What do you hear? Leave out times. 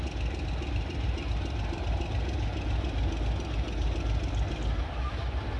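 British Rail Class 26 diesel locomotive 26 008, its Sulzer six-cylinder engine running while working a rake of empty coaching stock.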